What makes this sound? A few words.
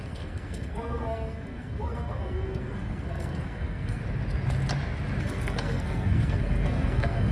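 horse tack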